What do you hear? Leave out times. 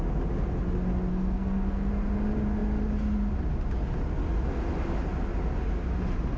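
Turbocharged four-cylinder engine of a 2020 Honda Civic Si fitted with a 27Won W2 turbo, heard from inside the cabin while driven on a race track: the engine note climbs and drops several times as the car speeds up and slows, over a steady low road and tyre rumble.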